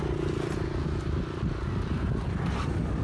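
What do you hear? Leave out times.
Steady outdoor rumble of street traffic.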